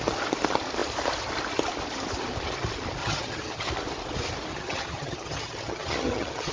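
Rain falling and floodwater running: a steady hiss full of small drips and splashes.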